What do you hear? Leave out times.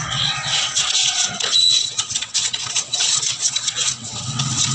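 A pen drawing on small stacked paper pages and the pages being handled.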